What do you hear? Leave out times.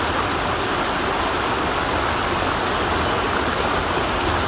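Shallow stream gurgling over stones and a small weir, a steady rush of water.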